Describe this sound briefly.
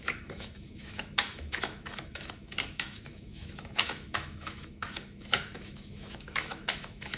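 A deck of tarot cards being shuffled by hand: faint, irregular clicks and flicks of the cards.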